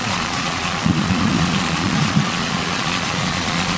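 Heavy thunderstorm rain pouring steadily, an even hiss, with a low rumble underneath that grows a little from about a second in.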